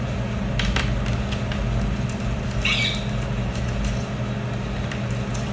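Indian ringneck parakeet climbing on a metal blind rod: faint clicks of beak and claws gripping the rod about half a second in, then a single short squeak about two and a half seconds in.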